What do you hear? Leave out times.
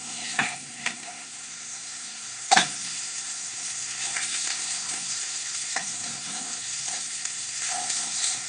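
A fork clinking against a bowl while eggs are beaten.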